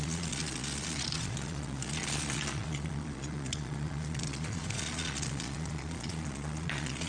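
Knife cutting into a bar of soap, with small soap cubes crackling and pattering as they break off, in irregular faint clicks over a steady low hum.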